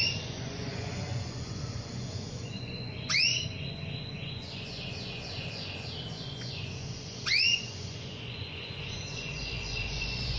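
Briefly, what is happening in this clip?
Female canary calling for a male.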